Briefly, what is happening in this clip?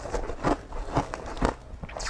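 Refrozen freezer frost ice being chewed close to the microphone: a continuous run of sharp, crisp crunches and crackles.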